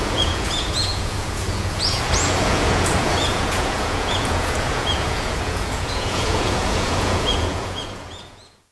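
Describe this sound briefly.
Steady rain falling.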